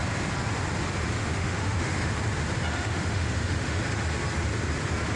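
Steady low drone and rumble filling a ferry's enclosed vehicle deck, from the ship's engines running under way.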